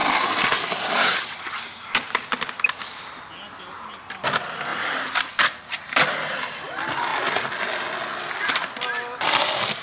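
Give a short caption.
Skateboard wheels rolling on concrete, with repeated sharp clacks of tail pops, board flips and landings.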